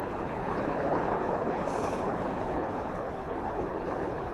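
Steady rushing of sea waves and wind around a rock breakwater, with no distinct events.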